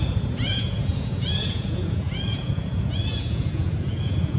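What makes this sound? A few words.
animal call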